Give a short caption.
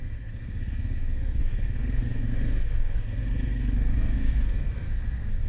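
AJP PR7 motorcycle's single-cylinder engine running steadily while riding.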